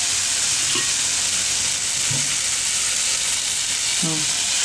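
Onion-tomato masala sizzling steadily in a nonstick frying pan, stirred with a wooden spatula.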